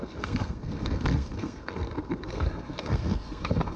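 Small irregular splashes and water lapping around a landing net holding a just-netted fish, with scattered light clicks and a low wind rumble on the microphone.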